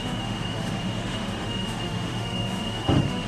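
Steady low hum of a running machine, with a thin high whine held over it, and a soft thump about three seconds in.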